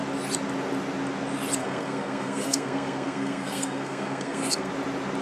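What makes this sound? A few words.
knife sharpening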